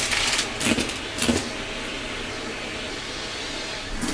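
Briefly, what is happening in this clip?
Gray Shark vacuum cleaner running steadily while picking up a mix of small plastic spangles and bingo chips.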